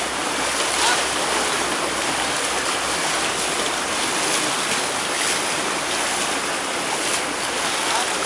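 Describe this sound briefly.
Continuous splashing and churning of pond water around an elephant being bathed, a steady wash of water noise.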